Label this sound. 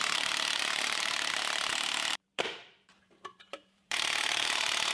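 impact wrench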